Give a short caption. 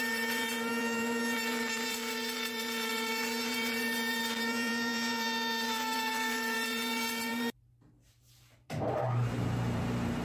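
A router in a router table runs with a steady high tone as half-inch plywood is fed past its bit, cutting a tongue-and-groove joint.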